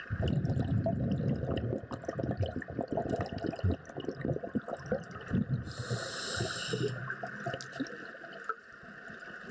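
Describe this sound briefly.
Underwater sound of a scuba diver breathing through a regulator.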